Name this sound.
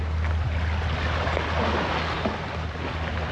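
wind and waves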